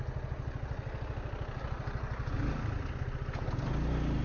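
Motorcycle engine pulling away at low speed, its exhaust pulsing evenly. From about halfway through, a passing utility vehicle's engine is heard alongside, louder near the end.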